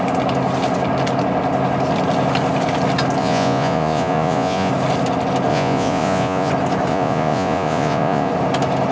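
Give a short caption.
Diesel express train of the KiHa 183 series running, heard from inside the car: a steady engine drone with the wheels clicking over the rails.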